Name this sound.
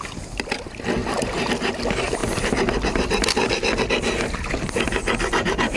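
sawing tool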